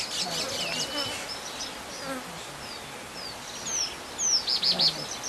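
Masked weavers chattering: many short, high chirps and trills, with a louder run of quick descending notes near the end.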